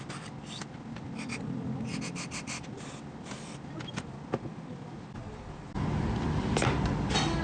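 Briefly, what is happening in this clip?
Aerosol carburetor cleaner sprayed through its straw nozzle onto a disassembled motorcycle carburetor in many short, irregular hissing bursts, with small clicks of the metal parts being handled.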